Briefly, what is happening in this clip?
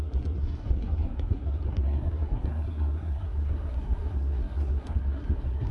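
Steady low wind rumble buffeting a bike-mounted action camera's microphone while riding, over a hiss of road noise.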